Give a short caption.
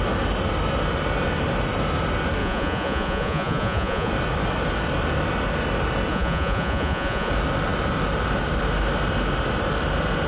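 A steady mechanical drone with a constant hum, holding the same level and pitch throughout.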